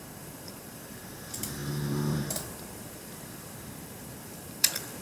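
A few faint computer mouse clicks over quiet room tone. About one and a half seconds in there is a brief low hum.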